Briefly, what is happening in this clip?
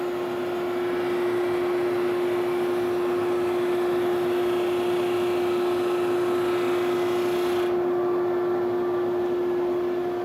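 Powermatic 22-44 drum sander running with a steady hum.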